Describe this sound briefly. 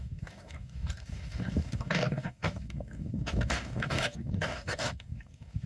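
Shallow water sloshing and trickling around a plastic jug fish trap as it is handled and set.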